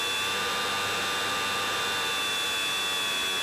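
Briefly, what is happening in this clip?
Bixler 3's electric motor and pusher propeller whining steadily, heard from on board the plane, its pitch stepping down or up a little several times as the throttle changes; a steady hiss runs underneath.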